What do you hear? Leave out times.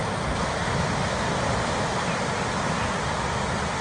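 Ocean surf breaking and washing over a rocky shore: a steady rushing of water with a low rumble underneath and small swells of louder wash now and then.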